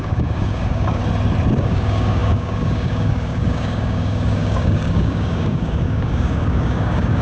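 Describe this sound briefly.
Diesel engines of a dump truck and an asphalt roller running steadily.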